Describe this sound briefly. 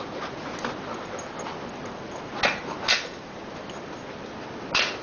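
Sharp clicks and knocks as a small dog noses tennis balls around in the cups of a metal muffin tin, with softer rustling between.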